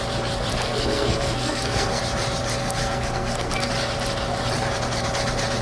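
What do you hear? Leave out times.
Handwriting being wiped off an overhead-projector transparency: a steady, scratchy rubbing that goes on throughout, over a steady hum.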